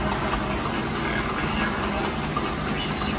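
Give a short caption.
Wall-mounted electric fan running: a steady rushing noise with a low hum, unchanging throughout.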